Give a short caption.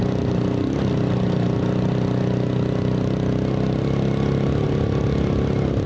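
Predator 459 single-cylinder engine driving a crosskart through a CVT, rising and falling in pitch with the throttle over a rough trail.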